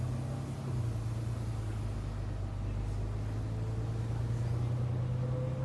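Volvo B9TL double-decker bus's six-cylinder diesel engine running under way, heard from inside the passenger saloon as a steady low drone. A faint whine rises in pitch from about three and a half seconds in as the bus picks up speed.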